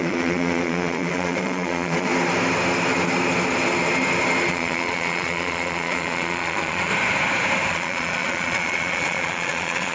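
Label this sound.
aircraft engine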